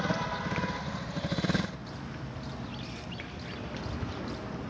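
Small single-cylinder motorcycle running and coming closer, its engine growing louder before cutting off abruptly about two seconds in. After that, quiet outdoor background with faint, short bird chirps.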